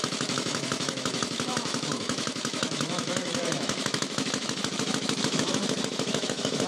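Veteran 1912 Rudge 499cc single-cylinder engine idling on its stand, with a steady, rapid beat of exhaust pulses.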